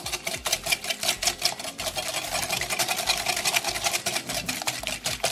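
Wire whisk beating eggs and sugar in a glass mixing bowl: a fast, steady clinking of the wires against the glass.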